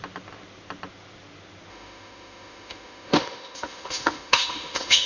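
Table tennis ball being played: a few faint taps, then about three and a half seconds in a loud sharp crack off a bat, followed by a quick run of clicks as the ball strikes bats and table in a fast rally.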